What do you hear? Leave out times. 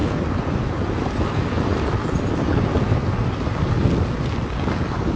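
A vehicle driving on a gravel road: a steady low rumble of tyres and engine mixed with wind noise on the microphone.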